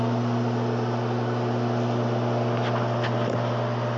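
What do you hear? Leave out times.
LG stainless countertop microwave oven running, giving a steady hum with its fan.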